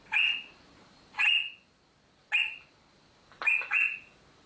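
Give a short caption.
Eastern rosella parrot calling.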